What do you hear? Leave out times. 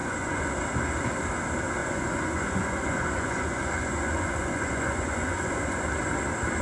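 Propane camp-stove burner running steadily on high heat under a skillet of simmering soup: a constant rushing noise.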